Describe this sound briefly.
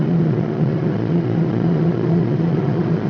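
Inside a moving TTC Toronto Rocket subway car: a steady low motor hum over the even rumble of the wheels on the rails.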